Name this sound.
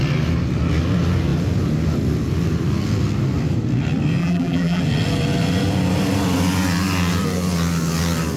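dirt bike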